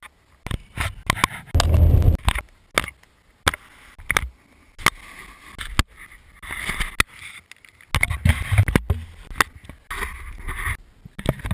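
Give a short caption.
Helmet-camera audio of skiing: skis scraping over snow and wind rumbling on the microphone, broken into short bursts by many sharp clicks and knocks.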